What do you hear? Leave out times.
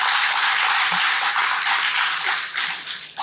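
Audience applauding.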